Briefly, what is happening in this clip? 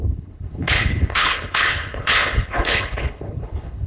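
Steel sabre blades (light HEMA sabres) clashing in a sparring exchange.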